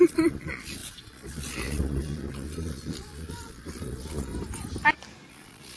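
Wind buffeting the microphone: an uneven low rumble that stops suddenly about four and a half seconds in.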